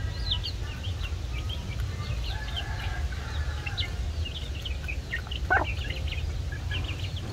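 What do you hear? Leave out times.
Chicks peeping continually in short, high, falling notes while the mother hen clucks now and then, over a steady low rumble.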